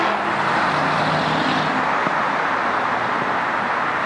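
Road traffic on a multi-lane city street: cars passing with a steady rush of tyre and engine noise.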